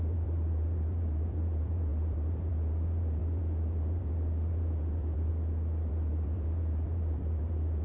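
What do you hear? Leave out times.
Electromagnetic-field amplifier sonifying a khipu antenna of copper thread and alpaca wool.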